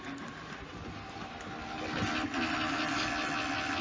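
Desktop computer tower running, its fan whirring steadily and growing louder about two seconds in as the tower comes close.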